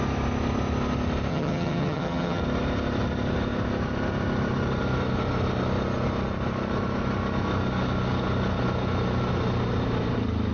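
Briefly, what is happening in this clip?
ATV engine running steadily while riding along a gravel trail.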